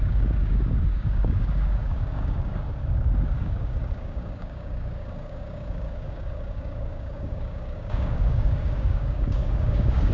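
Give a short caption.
A car on the move.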